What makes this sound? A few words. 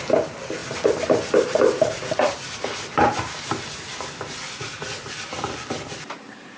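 wooden box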